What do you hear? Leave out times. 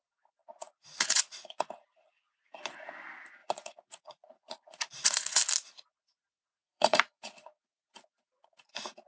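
Loose plastic LEDs being handled and pushed into a circuit board's holes: irregular bursts of rustling and light clicking.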